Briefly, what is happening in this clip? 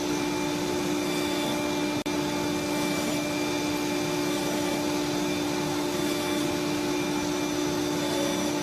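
CNC router cutting a melamine-faced MDF board: a steady machine whine from the spindle and its dust extraction, holding an even pitch and level throughout.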